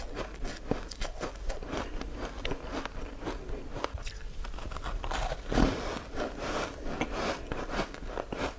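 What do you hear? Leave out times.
Biting and chewing a block of squeaky powdery refrozen ice dusted with matcha powder: close-up crisp crunching.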